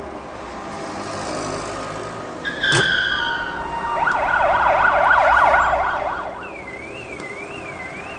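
Emergency vehicle sirens over a low, steady city hum. About a third of the way in there is a sharp hit; then a fast wailing siren sweeps up and down loudest around the middle, and it gives way to a higher, gentler warble with about two rises a second.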